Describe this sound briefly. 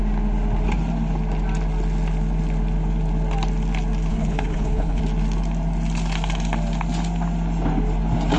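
Case 770 backhoe loader's diesel engine running steadily while the backhoe bucket digs and scrapes through rocky soil, with stones knocking and crunching.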